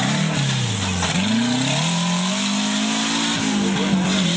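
Off-road racing 4x4's engine revving hard as it climbs a dirt section and accelerates away. Its pitch dips about a second in, then rises again and drops back near the end, over a steady hiss.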